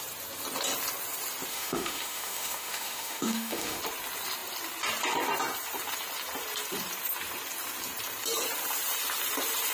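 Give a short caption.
Hot oil sizzling in an aluminium kadhai as sliced tori (ridge gourd) is added to frying onion and radish. A slotted metal spoon scrapes and clacks against the pan now and then as the vegetables are stirred.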